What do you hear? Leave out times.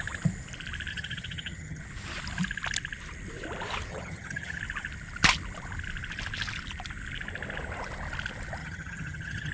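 Night chorus of frogs and insects: a steady pulsing call and a thin high continuous trill.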